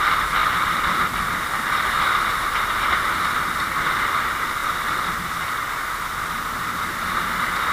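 Steady, muffled rushing noise of a fishing boat at sea, water and boat noise blended into an even hiss with no distinct events.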